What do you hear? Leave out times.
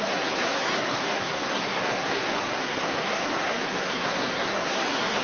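Mountain stream rapids rushing over boulders: a steady, unbroken whitewater rush.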